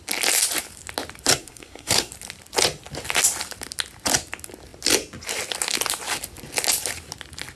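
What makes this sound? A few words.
slime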